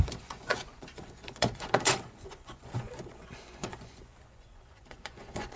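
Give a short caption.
Hands tucking electrical cables into a metal breaker panel: scattered clicks, taps and rustles as the wires knock against the box.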